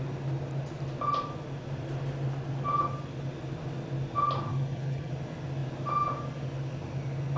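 Kone EcoSpace traction elevator travelling up: its floor-passing chime gives five short single-tone beeps, one per floor, about every one and a half seconds, a chime that sounds pretty messed up. Under them runs the steady low hum of the moving elevator.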